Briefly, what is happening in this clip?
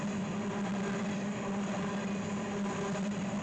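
BNSF covered hopper cars rolling past close by: a loud, steady rumble of steel wheels on rail, with a constant low hum underneath.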